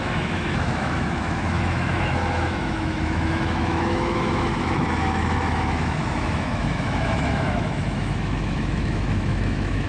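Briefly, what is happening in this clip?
Farm tractor's diesel engine running steadily under heavy load as it hauls a trailer piled with soil across loose dirt, its pitch drifting slightly up and down.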